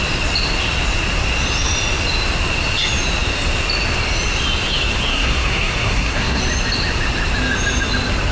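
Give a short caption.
Costa Rican cloud forest ambience.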